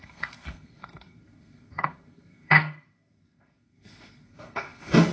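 Small knocks and clatter of things being handled on a table, with a sharper knock about two seconds in and a ringing clink just over two and a half seconds in. The sound drops out completely for about a second, then comes back with louder handling noise and a thump near the end.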